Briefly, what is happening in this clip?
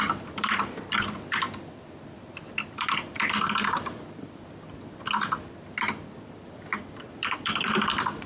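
Computer keyboard typing in irregular runs of keystrokes, with short pauses between the runs.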